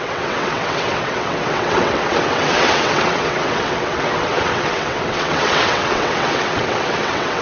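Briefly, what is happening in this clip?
Rough sea waves from a storm surge breaking against a stone seawall and steps.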